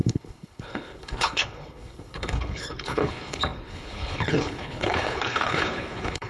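Irregular knocks, clicks and rustles of someone walking across a hardwood floor with the camera in hand, with a sharp click near the end.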